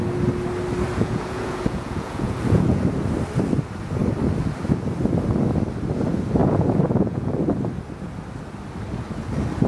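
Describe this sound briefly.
Wind buffeting the microphone in uneven, low gusts, over the wash of open sea water.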